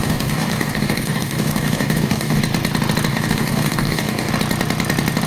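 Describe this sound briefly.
Small brush-cutter engine fitted with a mini chainsaw carburettor, running steadily at an even speed. It is running normally on the swapped-in carburettor.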